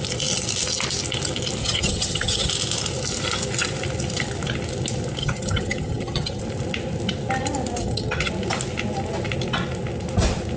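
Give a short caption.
An egg frying in oil in a nonstick pan.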